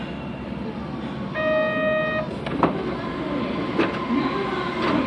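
Kobe City Subway 3000 series train with Hitachi GTO inverter drive running, heard from inside the car: steady rumble of wheels and running gear. About one and a half seconds in, a steady pitched signal tone sounds for just under a second. Sharp clicks come about once a second after that.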